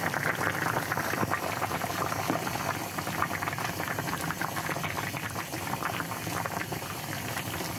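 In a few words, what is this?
boiling soup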